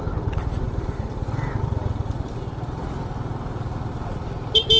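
TVS Star City Plus's small single-cylinder four-stroke engine running steadily at low road speed, heard from the rider's seat. A short horn beep sounds near the end.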